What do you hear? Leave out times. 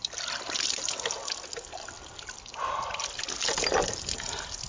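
Water trickling and splashing in short, irregular spells.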